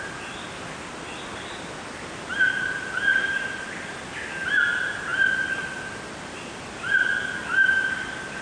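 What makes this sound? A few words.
whistling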